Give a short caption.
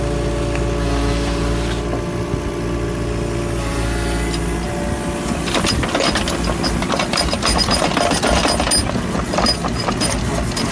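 Compact excavator's diesel engine running steadily, its engine and hydraulic note shifting in pitch several times as the arm and ejector bucket move.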